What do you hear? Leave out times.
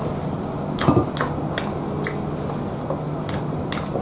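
Chopsticks clicking lightly against a ceramic rice bowl: scattered single clicks.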